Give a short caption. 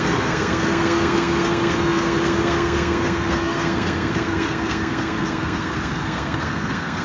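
Case IH Magnum 370 CVX tractor's six-cylinder diesel running as it passes towing a Kverneland round baler.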